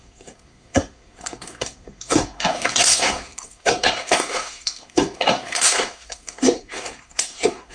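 Slime being pressed and pulled by hand, making irregular sticky clicks and crackles, loudest about three and five and a half seconds in.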